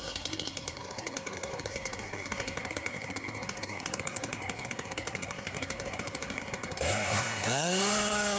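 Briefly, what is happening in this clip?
Gas chainsaw in a rail-guided chainsaw mill idling with a fast rattle.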